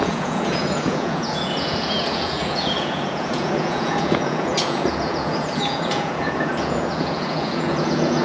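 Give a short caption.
Steady outdoor hiss on an alpine hiking trail.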